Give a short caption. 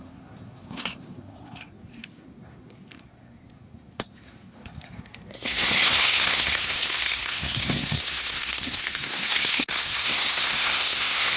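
Sliced red onions going into hot oil in a kadai (wok).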